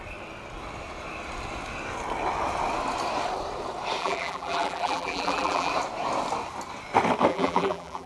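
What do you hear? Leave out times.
1/8-scale electric RC car with a Castle Sidewinder 2200 kV brushless motor running fast on gravel.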